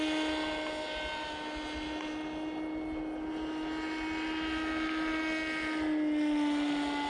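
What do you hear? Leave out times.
Brushless electric motor (Brotherhobby Avenger 2808, 1500 kV) and 8-inch two-blade propeller of a 3D-printed Grom FPV plane buzzing steadily in flight.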